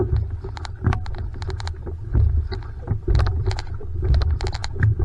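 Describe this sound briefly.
Outrigger canoe (va'a) being paddled at a steady pace with a Braca-Sport paddle.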